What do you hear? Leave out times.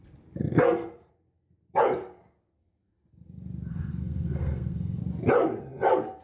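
Nine-month-old Rottweiler barking: two sharp barks.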